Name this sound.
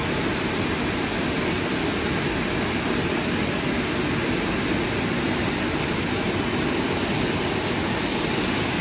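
car wash dryer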